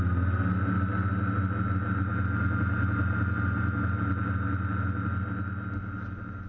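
Quadcopter drone's electric motors and propellers running steadily, heard from the camera mounted on the drone: a loud, steady buzz with a higher whine above it, easing a little near the end.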